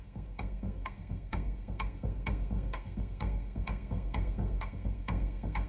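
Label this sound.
ticking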